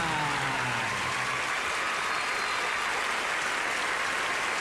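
Studio audience applauding steadily. Several falling tones sweep down and fade out in the first second or two.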